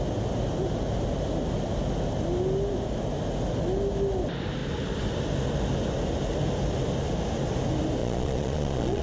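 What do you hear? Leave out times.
Water pouring over a small weir into a shallow pool, a steady rush.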